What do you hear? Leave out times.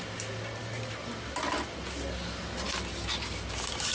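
Irregular light clicks and taps, about six of them, like small objects being handled, over a low steady hum.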